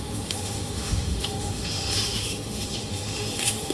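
A person chewing bread and mashed potatoes with meat with the mouth, quietly, with a few faint clicks over a steady faint hum.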